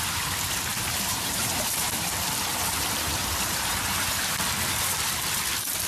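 Small pond fountain jets spraying steadily, a continuous patter of water falling back onto the pond surface. A few sharp clicks come shortly before the end.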